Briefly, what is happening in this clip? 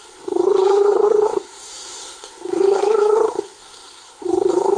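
Domestic cat purring loudly.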